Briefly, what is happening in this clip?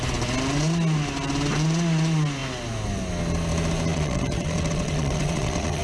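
Vortex 125cc two-stroke shifter kart engine, heard onboard while rolling slowly.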